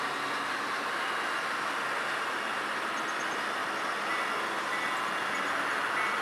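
HO scale model train running past on the layout's track: a steady rolling and motor noise.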